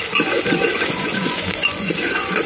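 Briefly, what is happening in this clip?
Dried buffalo meat (sukuti) and onions sizzling as they fry in a pan, stirred with a metal spoon that clinks against the pan several times.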